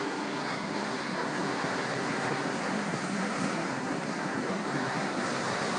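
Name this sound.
ocean waves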